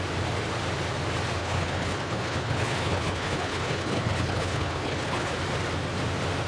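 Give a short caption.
Steady rushing of wind and choppy water washing against the shore.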